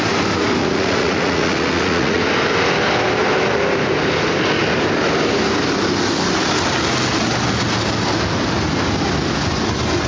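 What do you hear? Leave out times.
Engines of a pack of dirt-track stock cars running as they circle the track: a loud, continuous drone whose pitch rises and falls as cars pass.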